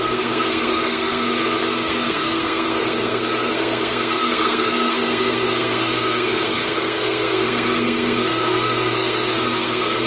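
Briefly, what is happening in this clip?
Single-disc rotary floor machine working a bare hardwood floor, with a wet/dry vacuum pulling the dust through its hose.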